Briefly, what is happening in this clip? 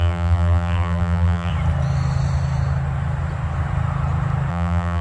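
Steady low outdoor rumble with faint high chirps and a few sharp clicks scattered through it.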